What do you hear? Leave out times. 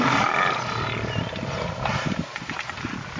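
A pride of African lions snarling and growling while feeding on a buffalo kill, in several loud rough bouts.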